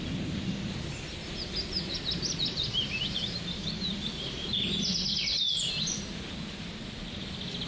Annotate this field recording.
Birds calling close and from a distance. Zoom H2N